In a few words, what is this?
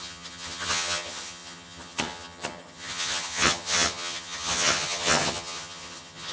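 plastic wrapping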